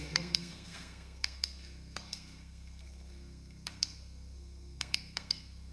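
A series of sharp, light clicks, mostly in pairs a fraction of a second apart, every second or so, over a low steady hum.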